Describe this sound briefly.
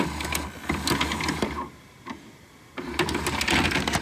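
VCR mechanism clicking and whirring in several short bursts.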